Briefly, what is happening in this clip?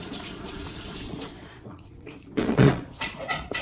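Yorkshire terrier eating from a bowl: wet smacking and chewing sounds with knocks against the bowl.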